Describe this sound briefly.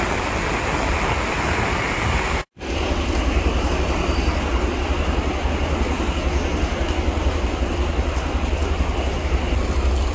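Heavy rain pouring down onto puddles and a wet road: a dense, steady hiss of splashing drops.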